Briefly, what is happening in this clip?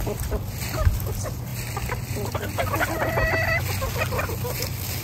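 Backyard chickens clucking, with scattered short calls.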